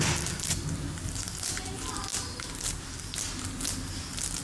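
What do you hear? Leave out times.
A hand squeezing and kneading raw minced chicken necks in a metal bowl: irregular wet squelches and crackles, with scattered sharp clicks and a few louder ones.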